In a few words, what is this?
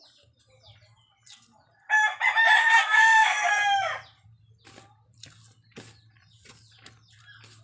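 rooster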